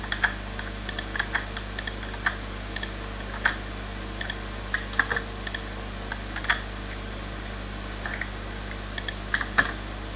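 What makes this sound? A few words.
computer mouse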